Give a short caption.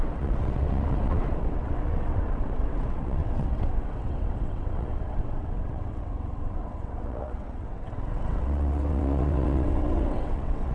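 Car driving in traffic: steady engine and road noise.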